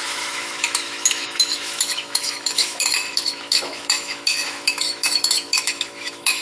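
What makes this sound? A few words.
bowl scraping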